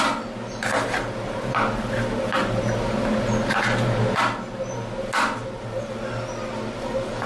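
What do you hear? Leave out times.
Kitchen knife cutting okra on a wooden chopping board.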